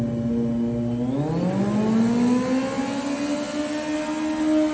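A sport motorcycle's engine held at high revs during a stationary burnout, the rear tyre spinning in place. It holds one steady note, then climbs higher about one and a half seconds in and stays up there, creeping slowly upward.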